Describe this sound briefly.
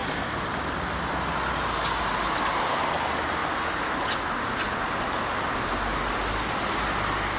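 City street traffic: cars passing with engine and tyre noise.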